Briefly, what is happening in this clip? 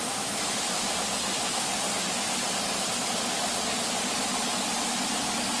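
Supercharged drag-boat engine running steadily at idle, loud and unbroken, just after being primed and started.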